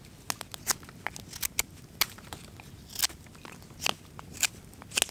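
Wood campfire crackling, with sharp, irregular pops about two or three a second.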